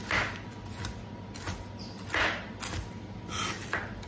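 Kitchen knife chopping frozen banana on a plastic cutting board: two sharp knocks of the blade striking the board, about two seconds apart, with a few lighter taps between.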